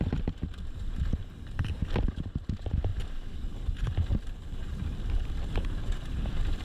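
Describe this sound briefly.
Mountain bike descending a rough dirt downhill trail fast. Wind buffets the camera microphone, the tyres rumble over dirt and rocks, and the bike gives frequent rattling knocks over the bumps.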